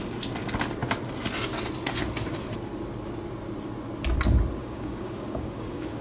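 Paper sachet crinkling and crackling as it is handled and emptied over a mixing bowl, a dense run of sharp crackles. About four seconds in, a soft thump as egg yolks slide off a plate into the bowl.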